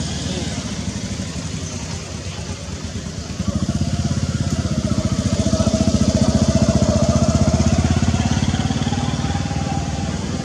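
A small motor vehicle's engine passing by: a low, even engine pulse that swells from about three and a half seconds in, is loudest a few seconds later, and then fades a little.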